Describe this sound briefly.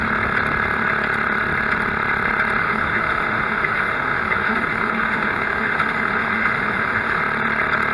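Maytag Model 72 twin-cylinder two-stroke washing-machine engine running steadily as it drives a homemade motor bicycle along the road.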